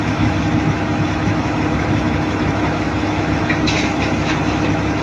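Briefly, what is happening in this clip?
Heavy diesel earthmoving machinery engine idling steadily.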